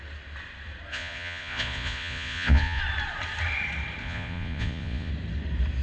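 Ice hockey play at the goal: skates scraping on the ice and sticks clicking as players crash the net, with a hard, deep thump at the net about two and a half seconds in.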